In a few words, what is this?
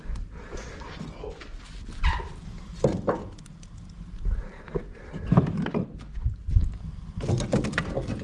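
firewood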